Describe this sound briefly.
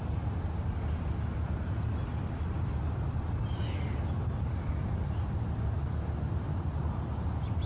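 A few faint, short chirps of small songbirds.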